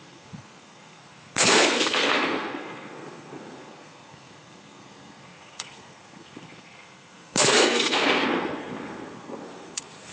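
Two rifle shots fired at a ceramic armor plate about six seconds apart, each followed by a long echoing tail. A few short sharp clicks fall between and after them.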